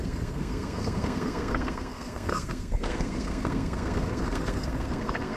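Full-suspension enduro mountain bike riding down a dirt singletrack: steady low rumble of knobby tyres on the dirt and air rushing past the camera, with scattered clicks and rattles from the bike over bumps.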